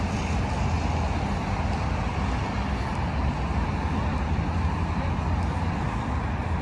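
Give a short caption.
Steady city road traffic: a continuous low rumble of passing cars that swells a little now and then as vehicles go by.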